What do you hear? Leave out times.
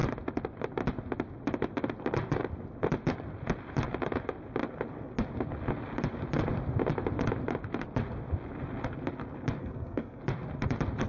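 Aerial fireworks display.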